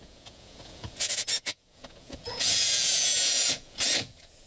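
RIDGID cordless drill/driver driving screws into a boat console panel, run in short spurts. There are a few quick spurts about half a second in, then a longer run of about a second with a motor whine, and one more short spurt after it.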